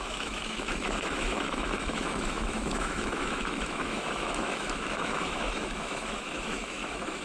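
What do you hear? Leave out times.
Mountain bike rolling along a dirt and snow singletrack.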